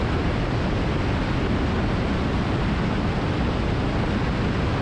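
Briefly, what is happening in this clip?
Microlight aircraft in flight: a loud, steady rush of wind and engine noise that never changes.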